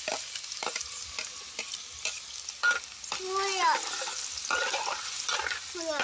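A metal spatula scrapes and clinks against a steel wok about twice a second as food is stir-fried, with oil sizzling underneath. A brief pitched voice-like call cuts in twice, around three and a half and five and a half seconds in.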